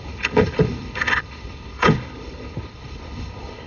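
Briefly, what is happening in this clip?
A series of sharp knocks and clunks as a rear suspension control arm is maneuvered into the subframe of a BMW E46 Compact.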